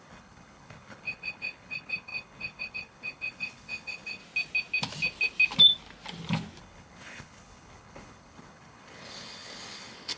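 Smiggle alarm clock beeping in quick groups of short high beeps that grow louder, cut off about five and a half seconds in by a hand slapping its top with a sharp thump, then a couple of softer knocks. Near the end there is a soft rustle of bedding.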